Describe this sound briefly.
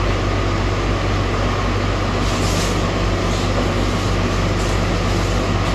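Steady machine hum with a deep low drone that does not change.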